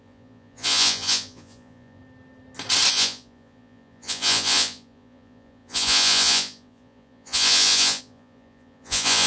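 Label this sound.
welder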